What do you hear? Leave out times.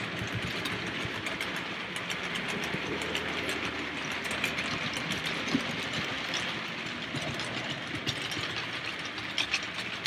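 OO-gauge model trains running on the layout track, a steady rattle of many small clicks from the wheels on the rails.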